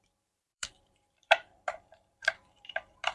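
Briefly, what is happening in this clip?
A plastic toy knife cuts through velcro-joined play fruit on a wooden board. About nine short tearing rips come as the halves pull apart, with light plastic clicks and taps between them.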